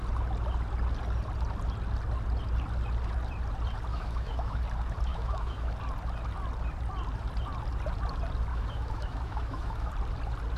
Yasugawa (river) small rapids, crow, Japanese bush warbler, aircraft, and traffic on a nearby bridge, Shinjo Ohashi.